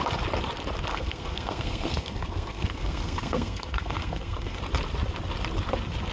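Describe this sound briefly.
Wind rumbling on a handheld microphone, with scattered light clicks and thuds of footsteps over grass and gravel.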